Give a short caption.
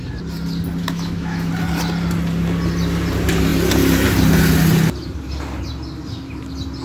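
Motorcycle engine running under way, loud and evenly pulsing, with a few sharp ticks.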